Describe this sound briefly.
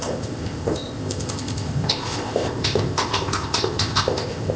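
Scattered small clicks of a computer mouse and keyboard over a steady low electrical hum.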